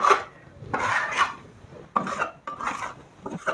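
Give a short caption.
Steel spatula scraping and smoothing gypsum plaster on a window reveal in repeated, irregular short strokes.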